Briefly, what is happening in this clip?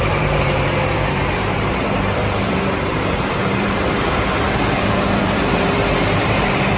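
Large modern diesel tractors, including New Holland and Valtra models, running steadily as they drive slowly past in a line, their engine hum mixed with tyre noise on a wet road.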